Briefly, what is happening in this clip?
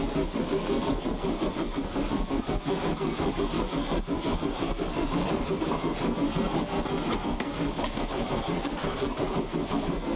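Ex-Hammond Lumber Company 2-8-2 saddle tank steam locomotive under way, heard close up beside its running gear: a steady, dense rumble and clatter of driving wheels and rods on the rails.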